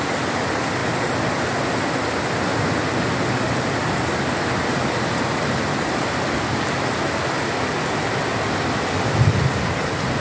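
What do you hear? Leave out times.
Heavy rain pouring down onto a wet street, a dense, even hiss without a break.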